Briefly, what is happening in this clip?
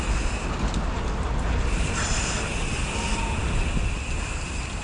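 Wind buffeting an action camera's microphone on a moving bicycle: a heavy low rumble with a hiss above it.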